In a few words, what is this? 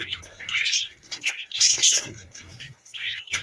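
budgerigar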